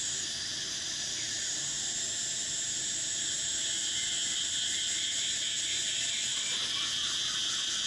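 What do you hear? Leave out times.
Cicadas singing in a dense, continuous chorus.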